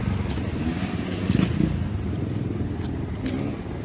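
City street traffic: a steady low rumble of passing vehicles, louder briefly about one and a half seconds in, with a few sharp clicks.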